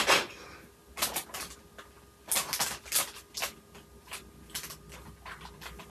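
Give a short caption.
A torn plastic bag of diamond-painting drill packets being handled.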